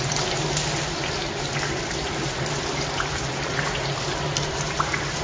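Water dripping and trickling inside a wet stone railway tunnel: many scattered drips over a steady hiss of running water, with a faint low hum underneath and a couple of brief low sounds near the end.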